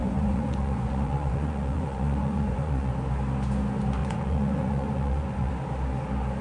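Steady low background hum with a noisy hiss above it, broken by a few faint clicks, cutting off suddenly near the end.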